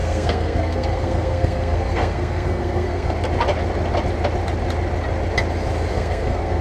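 Ursus tractor's diesel engine running steadily while its front loader works, with scattered light clicks and knocks.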